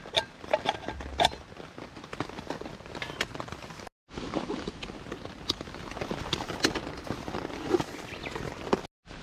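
Close handling of camp gear: scattered light clicks and metal clinks as the lid is worked off a small metal kettle, then rustling and plastic clicks as a canteen bottle is unbuckled and pulled from its cloth pouch. The sound breaks off twice, briefly.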